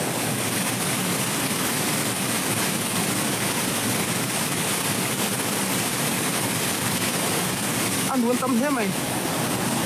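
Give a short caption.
Steady rushing of a waterfall and forest stream.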